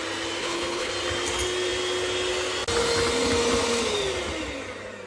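Mandine electric hand mixer running, its beaters whipping eggs and sugar in a glass bowl for a génoise sponge. The steady motor hum steps up in pitch about two and a half seconds in, then falls away and fades as the mixer winds down near the end.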